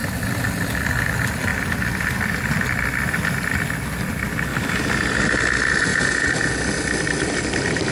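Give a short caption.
Model pannier tank locomotive running along the track, a steady motor-and-wheel whirr with fine rapid ticking.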